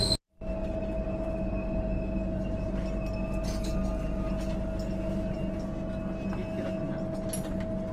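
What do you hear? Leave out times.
Train running on the rails.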